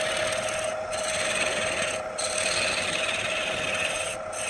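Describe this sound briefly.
Wood lathe running with a steady hum while a hand-held gouge cuts a spinning wooden vase blank, a rasping hiss that swells and breaks off with each cutting stroke.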